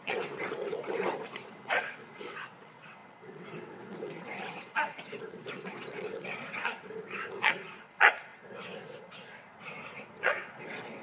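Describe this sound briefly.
Three dogs play-fighting, one of them a five-month-old puppy, growling almost without pause.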